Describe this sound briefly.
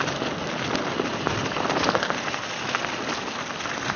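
Mountain bike rolling downhill over a forest trail covered in dry leaves: a loud, dense, unbroken crackle and rattle from the tyres on the leaf litter and the bike shaking over the bumps.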